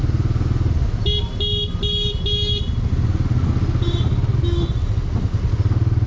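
A vehicle horn beeps four times in quick succession, then twice more, fainter, about a second later. Under it is the steady low rumble of a motorcycle riding in traffic.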